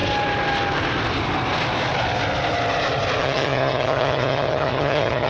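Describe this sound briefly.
Boeing 777F freighter's twin General Electric GE90 turbofans at takeoff thrust as the aircraft rotates and climbs away. A loud, steady deep rumble with an engine whine that falls slowly in pitch as it passes.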